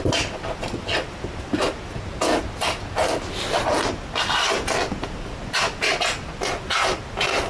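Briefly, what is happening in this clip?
A kitten playing on a laminate floor.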